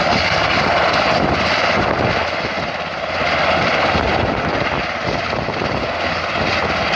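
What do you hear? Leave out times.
Search-and-rescue helicopter's turbines and rotor running steadily while it sits on the ground, its loudness dipping briefly a few times.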